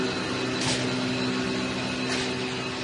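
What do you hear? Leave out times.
Engine-room machinery running, a steady hum with several held tones over a noisy wash.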